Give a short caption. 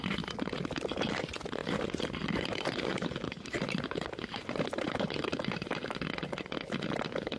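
Nordic tour skates scraping and gliding over thin, clear black lake ice, with a dense crackling of small clicks and cracks throughout.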